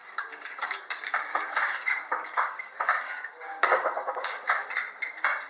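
Irregular wooden clacking and knocking, several clicks a second, from a West African narrow-strip hand loom being worked by foot and hand.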